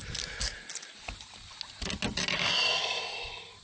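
Sharp knocks and clatter of a baitcasting rod and reel being handled and laid down on a boat's carpeted deck, a few near the start and a cluster about two seconds in, followed by a short scraping hiss.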